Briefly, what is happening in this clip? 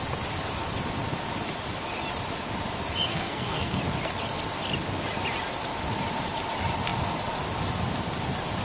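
Insect chorus.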